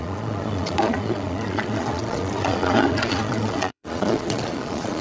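Watery curry gravy bubbling in a large aluminium pot as it comes to the boil, over a steady low hum, with a few knocks and scrapes of a steel ladle stirring it. The sound drops out briefly about three and a half seconds in.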